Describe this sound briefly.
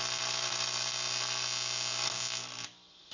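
AC TIG welder arc on aluminum.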